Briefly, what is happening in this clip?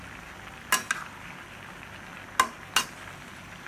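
Pinakbet vegetables and pork belly sizzling steadily in a nonstick frying pan.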